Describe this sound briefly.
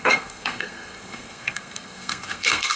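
Scattered clicks and knocks of a graphics card being handled and pulled from its motherboard slot.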